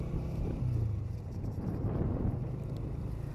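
Honda 125 motorcycle's single-cylinder four-stroke engine running steadily while riding, with wind rushing over the camera microphone.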